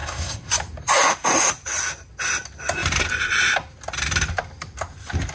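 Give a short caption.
Repeated short blasts of compressed air from a shop air-hose nozzle into the spark plug hole of a Stihl MS 250 chainsaw.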